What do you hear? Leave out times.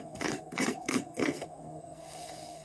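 Blue plastic toy container being opened by hand: a quick run of about six sharp plastic clicks and snaps.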